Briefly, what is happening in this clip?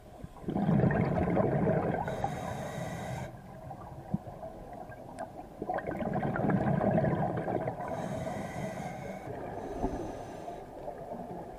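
Scuba diver breathing through a regulator, recorded underwater.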